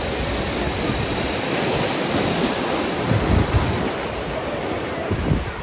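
Ocean surf breaking in high waves, with wind buffeting the microphone in low gusts about halfway through and again near the end.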